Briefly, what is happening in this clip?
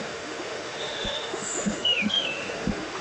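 Running river water with wind buffeting the microphone, scattered low knocks, and a few short high chirps.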